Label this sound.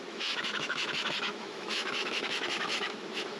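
honeybees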